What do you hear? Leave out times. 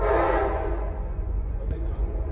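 Air horn of an approaching CSX GE AC4400CW diesel locomotive: a short blast.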